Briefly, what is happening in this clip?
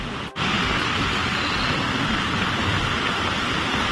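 Steady rush of wind on the microphone and road and engine noise from riding a motorcycle in a pack of motorcycles and scooters.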